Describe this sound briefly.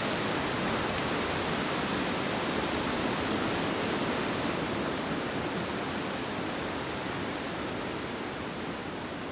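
Wind blowing through forest trees.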